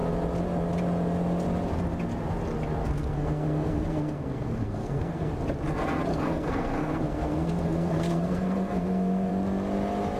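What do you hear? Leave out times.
Rally car's engine heard from inside the cockpit, driven hard at high revs with road noise underneath.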